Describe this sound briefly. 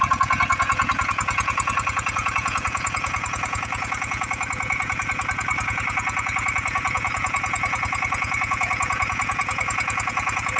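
Single-cylinder horizontal diesel engine running steadily with an even, rapid firing beat while it belt-drives a centrifugal water pump.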